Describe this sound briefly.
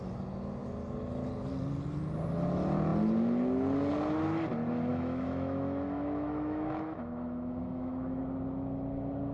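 An Audi RS6 Avant and a tuned Porsche 991 Turbo S accelerating hard side by side.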